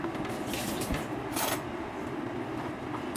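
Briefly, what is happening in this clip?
Irregular light clicks and taps of hands and fingers working food into a ceramic bowl on a kitchen counter, over a steady low hum.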